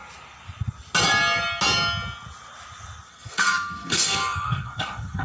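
Steel rim ring of a truck wheel clanging against the steel wheel rim as it is handled and set in place: a few sharp ringing metal clangs, one about half a second in and two more a little past halfway.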